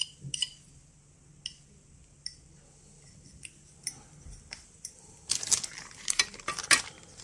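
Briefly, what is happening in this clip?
Metal-cased Geiger-Müller tubes and alligator-clip leads clinking and rattling as they are handled and swapped, in a string of clattering bursts. A few sharp ticks come first.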